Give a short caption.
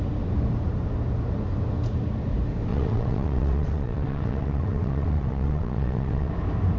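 CTrain light-rail car running, heard from inside the car as a steady low rumble.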